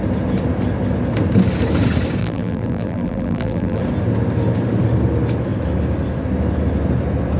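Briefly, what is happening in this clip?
Engine and road noise heard from inside a moving vehicle: a steady low rumble.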